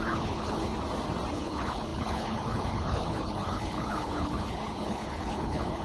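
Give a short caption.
Jet ski running steadily at speed, with an even engine drone under the rush of water and wind.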